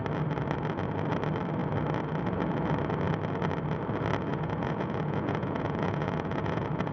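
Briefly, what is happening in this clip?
Steady, loud drone of airflow and jet engines inside a KC-135 Stratotanker's boom operator station, a noise bed with a low hum and a few steady higher tones.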